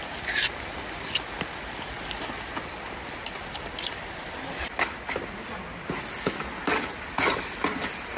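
A metal ladle stirring a pot of simmering pomegranate seeds, scraping and knocking against the metal pot. There are a few sharp clicks at first, then a run of irregular knocks from about halfway through.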